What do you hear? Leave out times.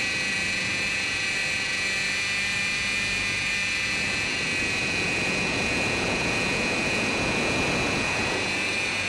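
Align T-Rex 450 Pro electric RC helicopter in flight, heard from a camera mounted on its own frame: a loud, steady high whine from the brushless motor and drive gears, with the pitch wavering slightly as the power changes.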